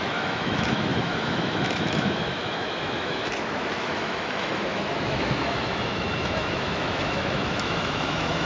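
Fukui Railway F1000 "FUKURAM" low-floor articulated tram running past close by, a steady rolling noise with a faint high whine through the middle.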